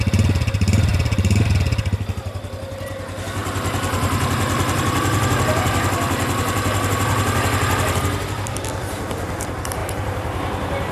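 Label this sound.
motorcycle engine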